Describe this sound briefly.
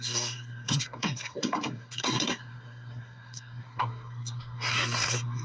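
Mukbang eating of steamed mussels with rice: a fork and spoon click and scrape on the plate and the shells, with chewing and a couple of longer noisy slurps. A steady low hum runs underneath.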